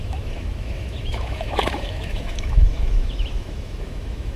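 A short splash and rustle about two seconds in as a hooked bluegill is brought to hand, over a low steady rumble, with faint bird chirps.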